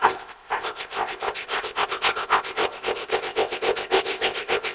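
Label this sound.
hand saw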